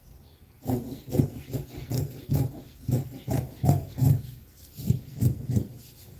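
Scissors cutting through cotton tricoline fabric, a run of irregular snips, two or three a second, starting about half a second in.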